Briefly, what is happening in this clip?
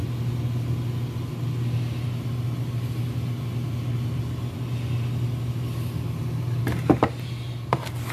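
Steady low machinery hum throughout.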